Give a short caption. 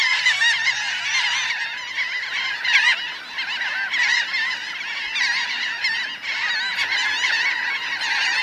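A large flock of laughing gulls calling close up: a dense, continuous chorus of many overlapping cries.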